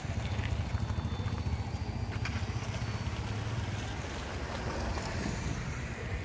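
Small engine of concrete paving machinery running steadily with a low drone.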